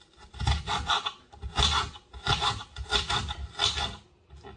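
Kitchen knife chopping a red onion on a glass cutting board: an uneven run of sharp knocks as the blade hits the glass, pausing briefly about four seconds in.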